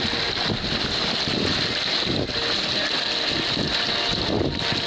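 Water rushing and splashing past the hull and stern of a small sailboat under way, a steady hiss, with wind buffeting the microphone.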